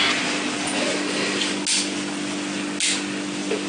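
Two sharp clicks about a second apart from a DSLR camera being handled, over a faint steady hum.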